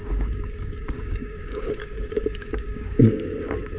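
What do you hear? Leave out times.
Muffled underwater sound through a diver's camera housing.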